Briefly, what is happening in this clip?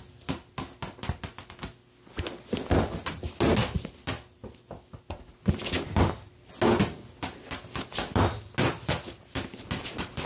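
A ball being kicked about and bouncing on a hardwood floor, with footsteps.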